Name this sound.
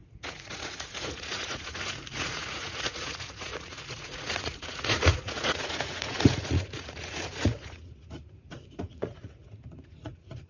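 plastic bag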